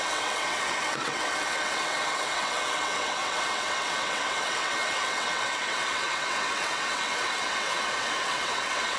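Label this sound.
heat gun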